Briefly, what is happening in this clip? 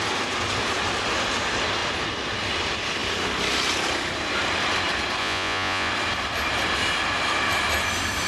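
A train rolling past: a continuous loud rumble of wheels on rail.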